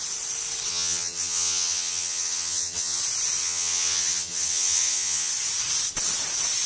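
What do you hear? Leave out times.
Gravity-feed paint spray gun laying on a full wet coat of primer: a steady, loud hiss of compressed air and atomised paint.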